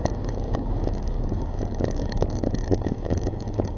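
Moving-bicycle noise on a handlebar-mounted camera: a steady low rumble with frequent clicks and rattles as the bike rides over the road, while a car passes close alongside.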